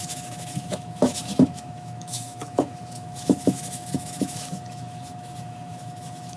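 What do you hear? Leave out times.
Cleaning rag rubbing over a WD-40-coated axe head lying on newspaper, with about eight short light knocks as the head and can are handled.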